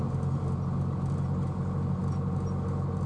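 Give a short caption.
Tractor engine running steadily on the road, heard from inside its cab.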